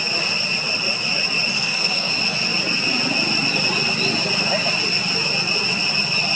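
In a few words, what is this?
insect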